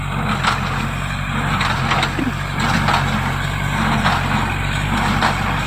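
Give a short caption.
Tractor engine running steadily under load while pulling a square hay baler through rice straw, with the baler's mechanism knocking repeatedly over the engine noise.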